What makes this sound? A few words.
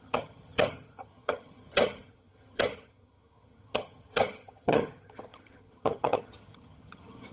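knocking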